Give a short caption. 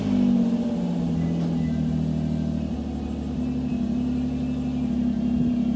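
A short knock.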